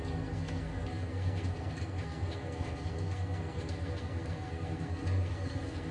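A machine running steadily with an even, low hum.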